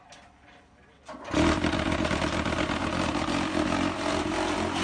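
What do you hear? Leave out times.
QT4-40 semi-automatic concrete block machine's vibrating table running in two long steady stretches.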